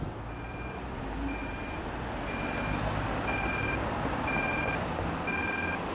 Soundscapes > Urban
crossroad bips in Sophia
Croassroad in Sophia, Bulgaria. Crossroad in Sophia focus on the bip sound for pedestrians. Cars are passing bye next to us, traffic.
voices, people, field-recording, ambience, cars, traffic, city, crossroad, pedestrians, Sophia, ambiance, Bulgaria, bip, street